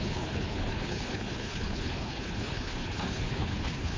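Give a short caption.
Wind buffeting the microphone while riding a bicycle, a steady low rumble.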